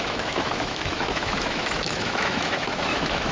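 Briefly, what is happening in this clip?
Blocky aa lava flow front advancing and crackling, with a dense run of clinks and small cracks as the cooled crust breaks and its blocks shift and tumble.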